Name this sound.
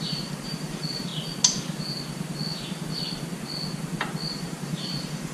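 cricket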